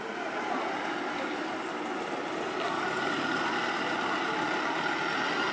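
Red Honda sedan's engine running steadily as the car rolls slowly up and draws alongside.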